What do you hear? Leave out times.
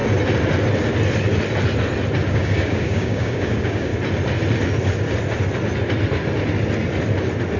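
A train running steadily on the rails, played back from a train-sounds vinyl record on a turntable.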